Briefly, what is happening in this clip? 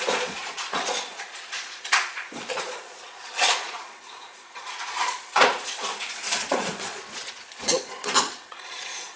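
Crinkling of a plastic bag and small metallic clinks and taps as a stainless sink-hole cover plug is handled in its bag, in irregular bursts throughout.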